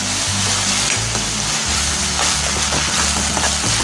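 Ground green chilli, garlic and ginger paste sizzling as it is sautéed in hot oil in a stainless steel kadhai. A steel spatula stirs it, scraping and now and then clicking against the pan.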